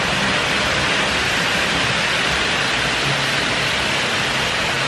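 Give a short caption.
HO- and N-gauge model trains running together around a layout: a steady rushing noise of wheels on rails and motors, with no breaks.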